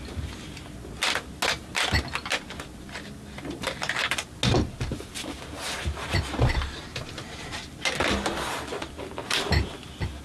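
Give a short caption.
Plastic action figures clacking and knocking against each other and the tabletop in irregular clusters of sharp clicks.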